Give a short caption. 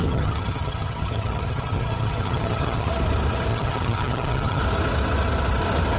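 An engine running steadily and growing slowly louder.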